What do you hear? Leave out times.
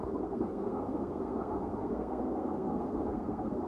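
A boat engine runs steadily.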